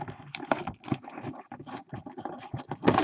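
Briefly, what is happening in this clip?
Plastic shrink-wrap crinkling and tearing as it is stripped off a cardboard box, with handling rustle and small knocks.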